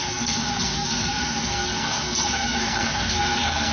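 Shower water running steadily, a continuous hiss of spray.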